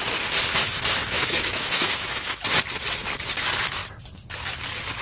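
Aluminium foil crinkling and crackling as it is folded and crimped by hand around a brisket, a dense run of crackles that grows quieter near the end.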